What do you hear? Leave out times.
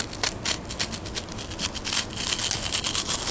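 Crunching of an Umaibo puffed corn stick being bitten and chewed right at the microphone for ASMR.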